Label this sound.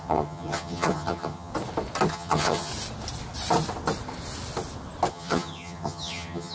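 monkey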